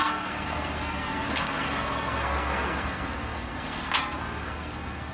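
Steady low rumble of street traffic, broken by two short ringing clinks, one just after the start and one about three and a half seconds in.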